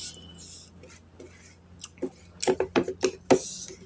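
Fingers gathering and mixing rice and curry on a ceramic plate, with a quick run of sharp clicks against the plate in the second half.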